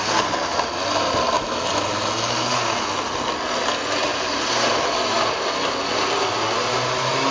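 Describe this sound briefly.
Countertop blender running steadily, puréeing tomatoes, onions, chilies and hot water into a red salsa.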